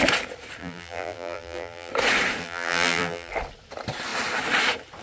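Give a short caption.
A wooden board dragged back and forth across freshly poured wet concrete, screeding it level.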